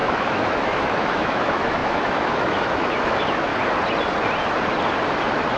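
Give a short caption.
Sierra Nevada mountain creek flowing: a steady, even rush of water with faint small splashes.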